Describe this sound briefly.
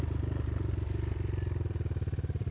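Hengjian CB250's four-stroke, two-valve dirt bike engine running at low revs on a steep descent, with a few rises and falls in revs and brief throttle-offs.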